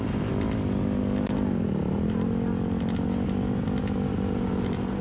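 Dirt bike engines running at a race start line: one close engine idles steadily, dipping briefly in pitch about one and a half seconds in, over the rougher running of the many bikes around it.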